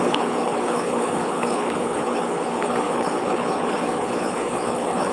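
Steady outdoor background with insects chirping faintly at an even pace, and a low steady hum under it. A single sharp click comes near the end.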